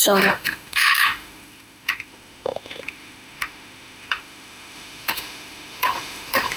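Scattered light clicks and taps of plastic Lego pieces as the Lego truck model is handled and pushed into place, a few clicks a second at irregular spacing.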